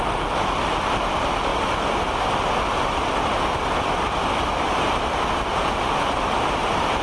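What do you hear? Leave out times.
Steady, loud rush of wind and engine noise from a weight-shift microlight trike in cruising flight, heard through a camera mounted on its wing, with wind blowing across the microphone.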